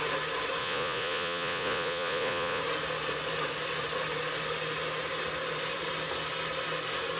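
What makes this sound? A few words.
blender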